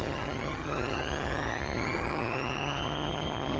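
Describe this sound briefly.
Prague metro train running in a tunnel, a steady rumble of wheels and running gear.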